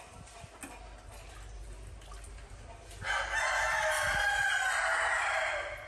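A rooster crowing once: a long call that starts about halfway through and lasts nearly three seconds.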